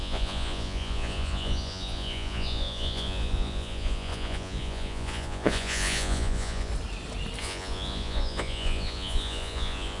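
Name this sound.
songbird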